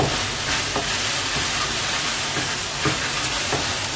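Seafood and vegetables in sauce sizzling steadily in a frying pan on a gas hob while being stirred with a wooden spatula, with a few light knocks of the spatula against the pan.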